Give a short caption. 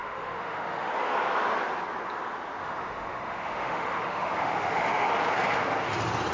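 Road traffic passing.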